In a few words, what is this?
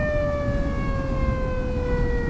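fire truck siren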